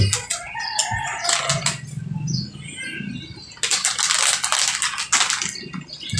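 Chickens calling in the background, with rooster crowing among them; the loudest calls come about three and a half seconds in, and a few small-bird chirps follow near the end.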